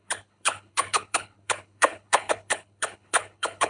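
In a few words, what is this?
lorikeet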